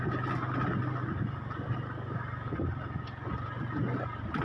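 Small motorcycle engine running steadily at low speed, with scattered knocks and rattles as it rides over bumps.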